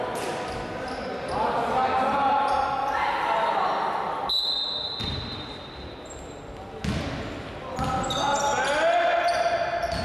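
Basketball bouncing on a sports-hall floor, with players' shoes squeaking and voices shouting, all echoing in the large gym. A high squeak lasts about a second near the middle.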